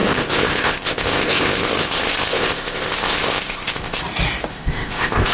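Clear plastic wrapping crinkling and crackling as a paper instruction sheet is pulled out of it.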